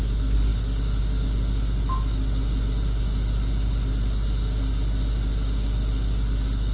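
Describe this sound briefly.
Steady low background hum with a light hiss, unchanging throughout.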